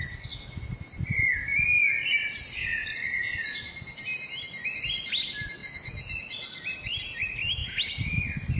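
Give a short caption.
Small birds chirping in short, quick notes over a steady, high-pitched insect trill, with a few low rumbles of wind on the microphone.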